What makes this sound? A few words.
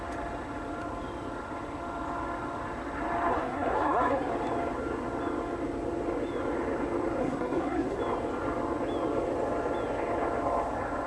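diesel locomotive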